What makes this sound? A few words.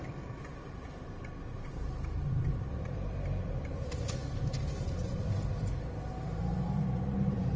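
car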